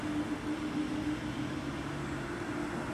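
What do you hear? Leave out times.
Double-deck regional push-pull train approaching and running in to stop at the platform: a steady rumble of wheels on rail.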